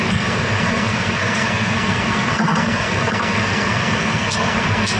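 Cookware clinking and knocking: a metal pot and utensil tapping against a clay baking dish as potato stew is tipped into it, with a few sharp clicks and the loudest short cluster about halfway through. A steady hum runs underneath.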